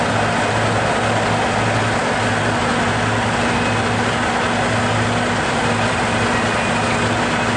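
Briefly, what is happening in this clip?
Log truck's diesel engine running steadily at an even speed with a constant low hum.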